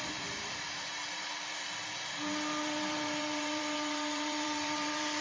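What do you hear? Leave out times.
CNC wood lathe with a 3.5 kW air-cooled router spindle, running with a steady tone over a constant hiss as the bit cuts flutes into a slowly turning wooden leg.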